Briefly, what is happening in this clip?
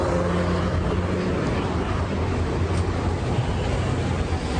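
Steady street traffic noise: cars running past, a dense even rumble with a low engine hum underneath.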